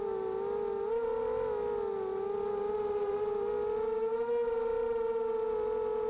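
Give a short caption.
ZMR250 racing quadcopter's brushless motors and propellers whining steadily, the pitch wavering slightly up and down as the throttle changes in flight.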